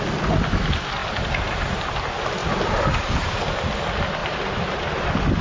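Many bicycle tyres crunching over loose gravel as a pack of riders rolls past, with wind buffeting the microphone in a low rumble and a few louder swells.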